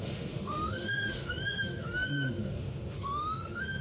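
Infant macaque crying: a run of short, high, whistle-like calls, each rising and then levelling off, four in quick succession, then one longer rising call about three seconds in.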